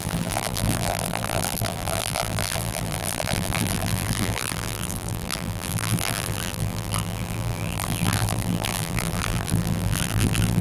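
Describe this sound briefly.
A wood campfire crackling, with irregular sharp pops, over a low steady rumble, while a foil tuna pouch is squeezed and handled.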